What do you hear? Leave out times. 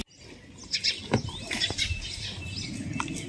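A dog chewing and pawing at a rope and a woven straw ring on a webbed cot: scattered rustles and small clicks.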